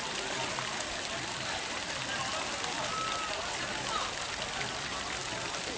Albert Park Centre
Sounds of a fountain as auckland uni students celebrate their graduation